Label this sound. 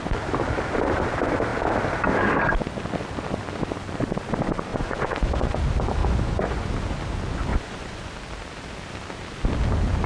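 footsteps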